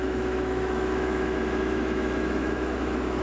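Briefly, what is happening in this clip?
Cat 297C compact track loader's diesel engine running steadily, heard from inside the operator's cab, with a constant tone riding over the engine rumble.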